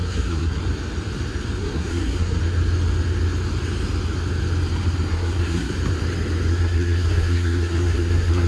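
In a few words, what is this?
diesel railcar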